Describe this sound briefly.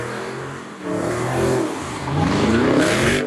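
A Dodge Charger's engine is revved hard while the car spins donuts, with its tyres squealing and smoking on the pavement.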